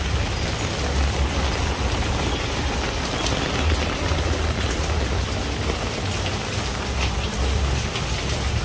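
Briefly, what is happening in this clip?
Steady rain falling.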